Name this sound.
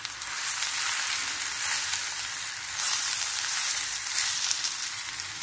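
frying pan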